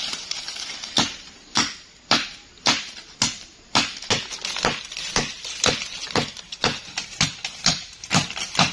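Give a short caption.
A blade chopping into a sapling's trunk.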